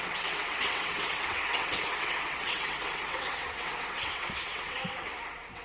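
Audience applause, a steady clatter of many hands clapping that starts to fade near the end. A low thump sounds just at the start.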